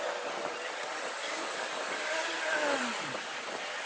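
Steel spokes scraping and rubbing against one another and the hub flange as they are laced into a 72-spoke motorcycle wheel, with short squeaky metal glides, one falling squeal about three seconds in, over a steady rushing background noise.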